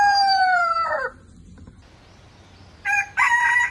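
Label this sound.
rooster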